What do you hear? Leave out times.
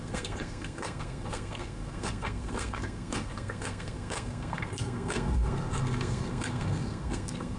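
Close-miked chewing of crisp raw salad (iceberg lettuce and red cabbage), with many irregular sharp crunches.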